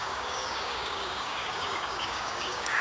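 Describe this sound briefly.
Lakeside outdoor ambience: a steady background hiss with scattered faint bird chirps.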